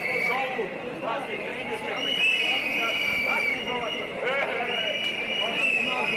Protests in Zagreb, 3 March (1) - against institutional corruption
up to 10.000 protesters demanding elections and shouting: everybody to the streets! let's go to the HDZ headquarters! (HDZ is the rulling conservative party)